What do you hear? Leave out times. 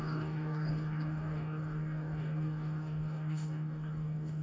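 Boat motor running at a steady speed, a constant even hum that does not change.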